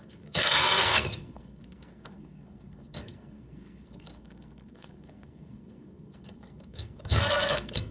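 Cordless drill/driver with a Phillips bit running in two short bursts about six seconds apart, driving screws into a wall plate bracket. Faint clicks of handling in between.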